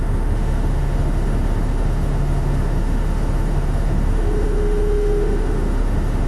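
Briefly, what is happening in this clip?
Diesel engine of an MCI D4000 transit coach, a Detroit Diesel Series 60, running steadily at an even level, heard from on board the bus.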